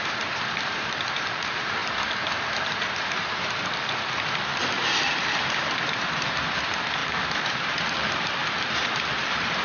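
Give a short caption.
HO scale model freight train's cars rolling over the track, a steady rattling clatter of small wheels on rail joints.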